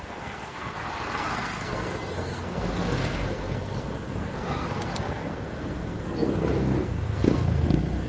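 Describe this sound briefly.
Motor scooter's engine running at low road speed, with road and wind noise from the ride.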